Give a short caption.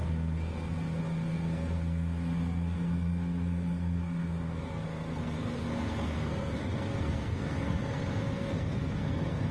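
Seaplane propeller engines heard from inside the cabin on the descent to a water landing, a loud steady drone with a low pulsing hum.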